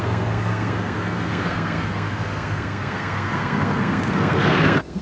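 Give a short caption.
Motorway traffic rumbling by, swelling as a vehicle draws near.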